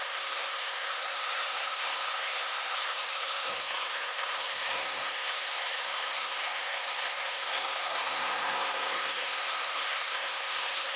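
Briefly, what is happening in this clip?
Opel Astra G's Ecotec Z14XEP 1.4-litre twinport four-cylinder petrol engine running steadily at idle, heard close up in the open engine bay.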